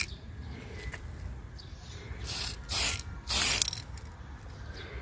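Aerosol can of Mr. Surfacer grey primer spraying in short hissing bursts, about four quick sprays in the second half, the light coats laid on a little at a time to avoid runs.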